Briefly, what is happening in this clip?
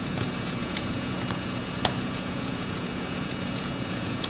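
Single-pin picking of a 7-pin Best padlock: a short hook and tension wrench working the pins in the keyway, giving about five small, sharp clicks at irregular intervals.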